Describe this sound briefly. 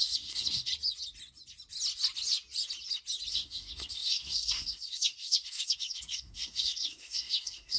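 A flock of Eurasian tree sparrows chirping constantly in a dense, overlapping chatter at a seed feeder, with wing flutters as birds fly in and out.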